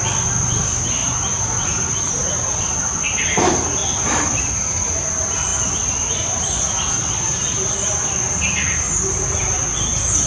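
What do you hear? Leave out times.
Steady high-pitched insect trill, unbroken throughout, with a few short brief noises over it.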